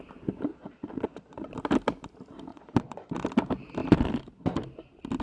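Camera handling noise: the microphone rubbing and knocking against clothing, giving irregular rustles and sharp clicks.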